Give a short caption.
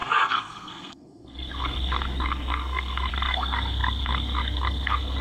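A run of wild-animal ambiences. First come a few short, loud animal calls.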